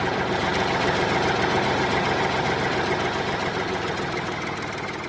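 An engine running steadily, cutting in abruptly and fading out slowly over the last couple of seconds.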